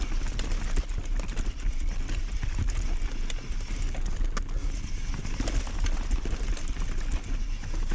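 Mountain bike riding fast over a rough dirt trail: a steady rumble and rattle of tyres, chain and frame, broken by sharp knocks as the bike hits bumps, heard from a camera mounted on the rider.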